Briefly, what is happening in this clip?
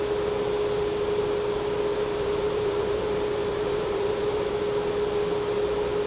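A steady hum at one mid pitch over an even hiss, with no other sound.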